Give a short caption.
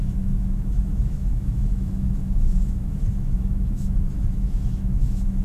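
Steady low rumble with a constant low hum, under a few faint, brief scratches of a felt-tip marker drawing lines on paper.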